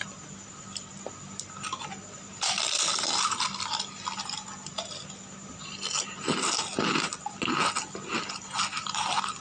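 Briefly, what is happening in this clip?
Crispy rolled wafers being bitten and chewed.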